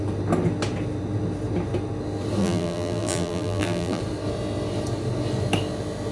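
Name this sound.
sewing machine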